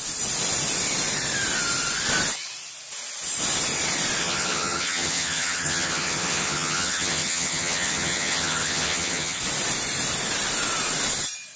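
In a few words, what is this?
circular saw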